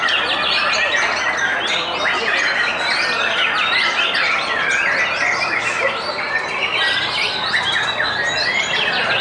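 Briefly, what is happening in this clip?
White-rumped shamas and other caged songbirds singing all at once: a dense, unbroken chorus of overlapping whistles, chirps and trills.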